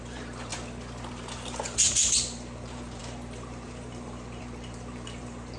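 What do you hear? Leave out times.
Budgerigars chirping now and then, short high calls scattered through.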